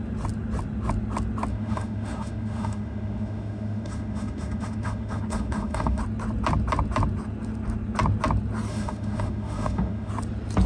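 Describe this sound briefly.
Paintbrush brushing acrylic paint onto a canvas: a rapid run of short, scratchy strokes.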